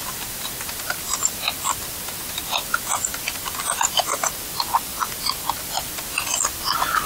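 Computer keyboard typing: a run of faint, irregular key clicks as a short sentence is typed, starting about a second in.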